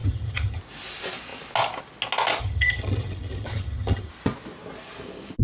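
Scattered clicks and knocks from a mobile phone being handled, with one short beep about two and a half seconds in. Just before the end, a sudden loud low rumble starts.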